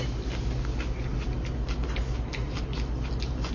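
A person chewing a mouthful of a Chipotle burrito bowl close to the microphone: a run of irregular, crisp little crunches and smacks, over a steady low hum.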